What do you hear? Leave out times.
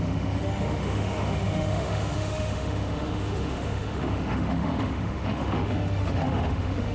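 Diesel engine of a JCB JS200LC tracked excavator running steadily under hydraulic load, with faint tones rising and falling as the machine slews and works its boom and bucket.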